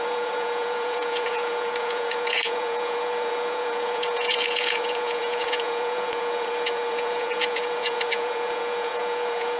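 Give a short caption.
A steady hum with two held tones, broken by scattered sharp clicks and taps, three of them louder than the rest: hand tools and pins being handled and set down on a plastic tray while a hide is pinned onto a taxidermy form.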